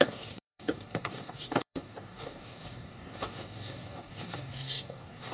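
Irregular clicks and knocks of a screwdriver working against the metal and plastic parts under a washing machine.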